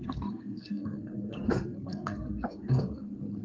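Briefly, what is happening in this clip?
People chewing mouthfuls of fried puri and haleem, with wet mouth sounds and scattered small clicks.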